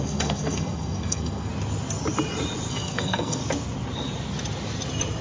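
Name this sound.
hand tools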